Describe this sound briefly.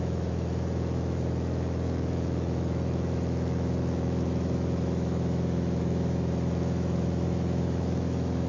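Beechcraft Debonair's single piston engine and propeller running steadily at takeoff power, heard from inside the cabin through the takeoff roll and lift-off.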